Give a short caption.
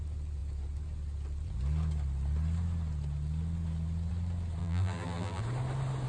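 Jeep Wrangler engine revving under load while climbing a steep rocky slope.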